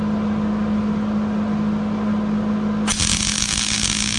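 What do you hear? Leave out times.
MIG welder running a bead on a steel bracket: the steady crackling buzz of the arc over a low hum, with three brief louder spells of hiss.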